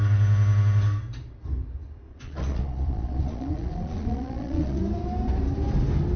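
Tatra T6A2 tram: a loud door-closing warning buzzer sounds for about a second, a clunk follows a second later, then the tram pulls away with the whine of its traction motors and gearing rising steadily in pitch.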